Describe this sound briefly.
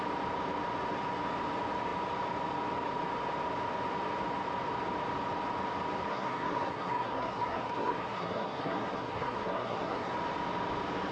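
An 80-year-old Axelson heavy-duty gear-head engine lathe running steadily under power with a constant high whine, turning a 3/8-inch O1 drill-rod workpiece against a carbide tool backed by a follow rest.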